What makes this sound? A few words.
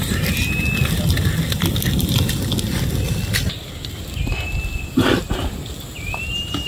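bird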